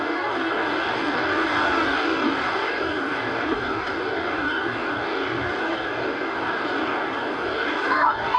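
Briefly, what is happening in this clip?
Steady wash of waves on a beach.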